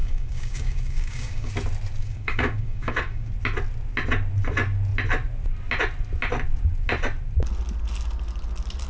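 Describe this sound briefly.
Kitchen knife slicing rolled egg omelette into thin strips on a wooden cutting board.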